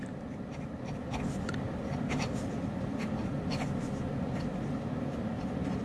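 Fine-nibbed Hong Dian fountain pen writing on paper: faint, light scratching of the nib as the letters are formed, over a steady low hum.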